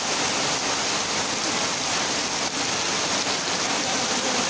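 Torrential rain falling on a tin roof and on flooded ground: a dense, steady hiss with no let-up.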